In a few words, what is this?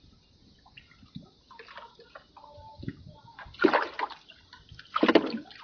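water splash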